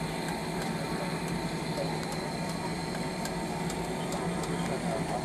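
Cabin noise inside an Airbus A319 taxiing on the ground: the jet engines run at low power as a steady hum and rush, with faint irregular clicks over it.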